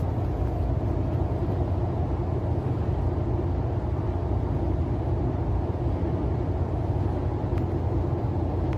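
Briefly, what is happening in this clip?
Steady road noise inside a car's cabin while cruising on an expressway: a low, even rumble of tyres and engine.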